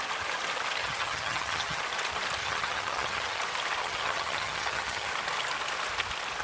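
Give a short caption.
Hybrid magur catfish churning and splashing at the water's surface in a crowded feeding frenzy, a steady rain-like hiss of many small splashes.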